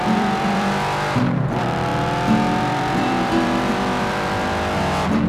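Kawasaki KZ650 air-cooled inline four, open through straight-through mufflers, accelerating under load. The revs climb, dip briefly about one and a half seconds in and again near the end as the gears are shifted up, then climb again.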